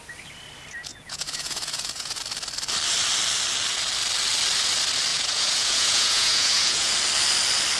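Rattlesnake shaking its tail rattle: a continuous dry, rapid buzz, the snake's defensive warning. It starts faintly just over half a second in and turns much louder about two and a half seconds in.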